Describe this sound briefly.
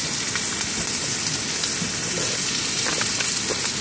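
Food sizzling and frying in a hot pan: a steady hiss with scattered small crackles and occasional louder pops.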